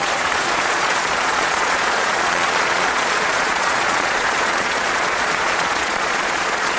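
Arena crowd applauding steadily at the end of a boxing round. The ring of the round bell fades out in the first moment.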